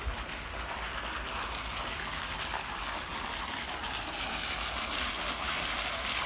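Running water: a steady rushing that slowly grows louder.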